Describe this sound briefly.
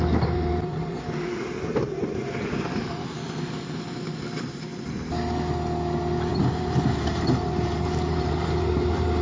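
Bobcat T66 compact track loader's diesel engine running steadily, with repeated clanks and knocks from the bucket and tracks as it dumps and spreads crusher run gravel.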